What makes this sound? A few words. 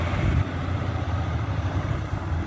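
garbage truck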